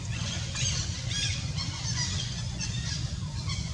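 Many short, high chirps from small birds, over a steady low rumble.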